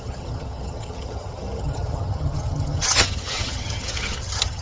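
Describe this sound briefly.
Small wood fire crackling in a Firebox folding steel stove.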